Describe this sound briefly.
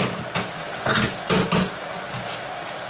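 Vegetables cooking in a pot with a steady sizzle.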